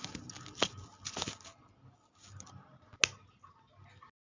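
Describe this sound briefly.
Small plastic building bricks being handled and pressed together: sharp clicks as pieces snap on, several times, among light rustling and rattling of loose parts.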